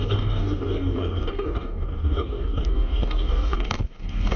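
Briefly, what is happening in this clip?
ATV engine running steadily at speed.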